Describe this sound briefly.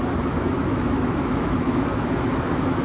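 Rubber-tyred Montréal metro train coming into the station and braking to a stop: a loud, steady rumble with a low hum that slowly falls in pitch as the train slows.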